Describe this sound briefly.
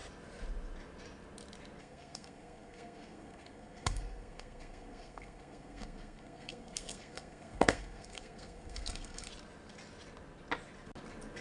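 Thin clear plastic sheet crinkling as it is handled over a quartz watch dial, with small tool clicks from lifting off the hands. Three sharper clicks stand out.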